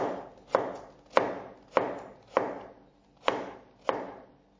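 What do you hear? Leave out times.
Kitchen knife cutting carrot on a cutting board.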